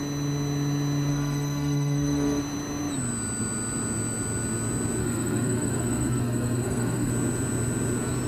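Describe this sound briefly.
Onboard sound of a radio-controlled model Yak-55's electric motor and propeller, a steady whine with high tones over rushing air.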